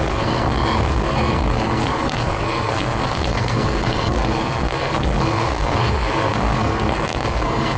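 Steady low road and engine rumble of a car driving at highway speed, heard from inside the cabin through a dashcam's microphone, with a few sharp clicks or rattles.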